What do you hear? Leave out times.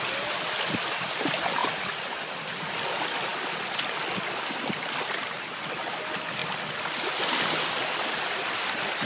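Small waves washing and lapping in shallow sea water, with a few faint splashes from bare feet wading through ankle-deep water.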